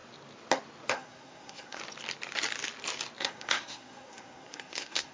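Thin plastic packaging bag crinkling and rustling as a pre-painted plastic miniature is worked out of it, with two sharp clicks about a second in and a few more near the end.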